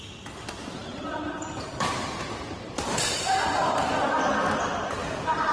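Badminton rackets striking a shuttlecock during a doubles rally: a few sharp hits at irregular intervals, about a second apart, with people's voices calling out through the second half.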